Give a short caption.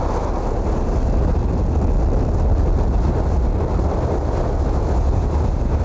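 Honda motorcycle engine running steadily while riding, with road and wind noise.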